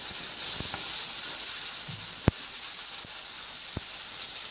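Onion and chilli-powder masala sizzling steadily in hot oil in a metal kadai as it is stirred. A metal spoon clicks sharply against the pan twice, about halfway through and near the end.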